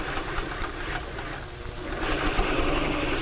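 Electric sewing machine running as it stitches a zipper placket. It runs in two stretches with a brief lull a little before the middle.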